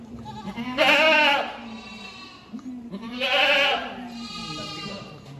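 Goats bleating: two loud, quavering bleats, one about a second in and one about three seconds in, with fainter bleats around them.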